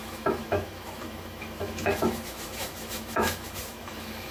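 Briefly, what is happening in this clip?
Hands seasoning a raw whole chicken over a pan: quiet rubbing and handling, with about six soft knocks scattered through as the bird and hands bump the pan.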